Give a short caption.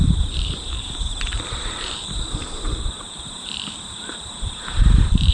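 Crickets chirping in a steady high trill.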